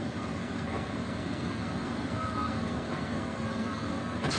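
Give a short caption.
Diesel engine of a truck-mounted lattice-boom crane running steadily while it lowers a forklift on its hook.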